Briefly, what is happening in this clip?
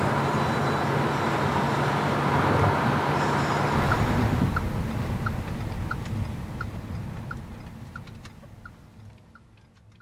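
Car driving, with steady road and engine noise.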